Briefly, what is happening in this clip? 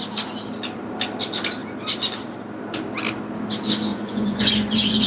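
Small birds chirping over and over in quick, busy calls, with a steady low hum underneath.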